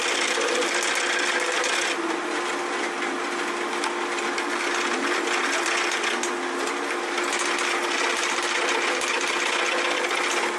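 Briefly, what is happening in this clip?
Spring pole lathe turning a wooden spindle while a hand-held gouge cuts it. The tool scrapes and chatters in a rapid, rattling run of clicks as the rope-driven workpiece spins back and forth. A steady hum runs underneath.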